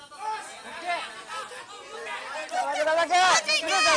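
Speech only: voices talking, getting louder and higher-pitched in the last second or so, with a repeated call near the end.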